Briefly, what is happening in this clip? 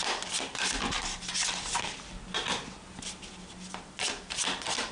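A deck of tarot cards being shuffled by hand.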